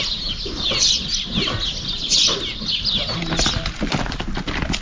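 Birds chirping in short falling calls. About four seconds in, this gives way to a rapid scatter of hoof and foot steps crunching on a stony path as loaded donkeys walk.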